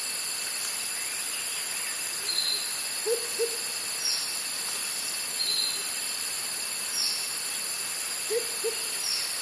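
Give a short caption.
Evening rainforest ambience: cicadas stridulating in a steady high-pitched chorus of several constant tones.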